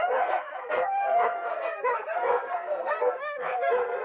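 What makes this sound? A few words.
husky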